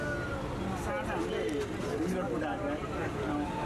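Voices talking inside a moving electric bus, over the steady low rumble of the ride; no engine is heard.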